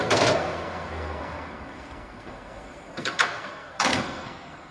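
1937 Rolls-Royce's louvred bonnet side panel being lowered and closed: sharp knocks, two close together at the start, then two more about three and four seconds in.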